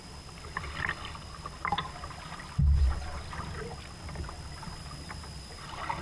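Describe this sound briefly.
Kayak paddling on calm water: paddle blades dipping and swishing, with water dripping and a few light knocks on the Perception Pescador 12's hull.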